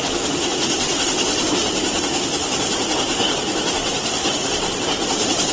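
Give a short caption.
Railway train running along the track with a steady, even rolling noise.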